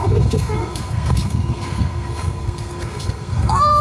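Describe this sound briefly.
Footsteps on soft sandy soil while walking, with wind rumbling in gusts on the microphone.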